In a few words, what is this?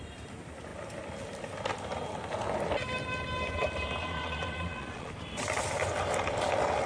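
toy wheels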